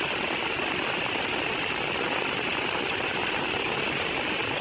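Heavy rain pouring down onto a paved road, a steady, even hiss of downpour.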